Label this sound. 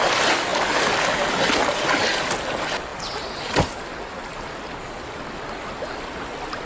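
river water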